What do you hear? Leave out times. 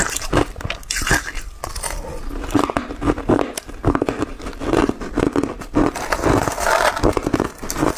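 Crushed clear ice crunched and chewed close to a clip-on microphone: a dense, continuous run of sharp cracks and crackles.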